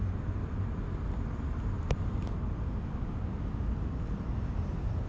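A 5-inch FPV quadcopter's motors and propellers running steadily, heard from the GoPro mounted on the drone. A couple of faint clicks come midway, and a brief louder bump comes near the end.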